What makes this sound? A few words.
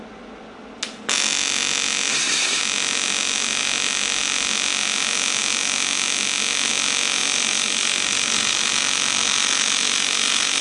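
TIG welder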